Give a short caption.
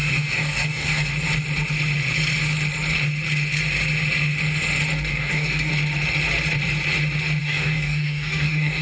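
Brisca F1 stock car's V8 engine running, heard loud and close from a camera mounted on the car's bodywork, as a steady drone that hardly changes pitch.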